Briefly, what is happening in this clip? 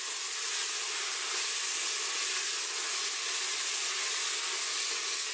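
Chopped tomatoes, onion and whole spices frying in hot oil in a stainless steel pressure cooker pot, a steady sizzle as they are stirred with a wooden spoon.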